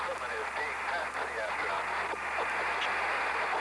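A burst of two-way radio transmission: a voice heard through heavy static over a narrow, tinny radio channel, too garbled to follow. It switches on sharply and cuts off abruptly when the transmission ends.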